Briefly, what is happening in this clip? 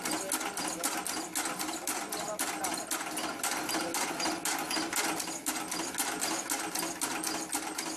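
Automatic packing-clip making machine running steadily, its mechanism clattering in a fast, even run of clicks over a steady hum.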